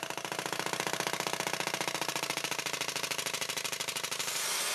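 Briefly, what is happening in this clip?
StraightLine pneumatic downhole air hammer for horizontal directional drilling running against rock.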